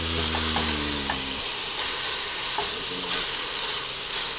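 Diced pork sizzling as it browns in a stainless steel stockpot, with metal tongs clicking against the pot a few times as the pieces are turned. A low hum sounds for the first second and a half.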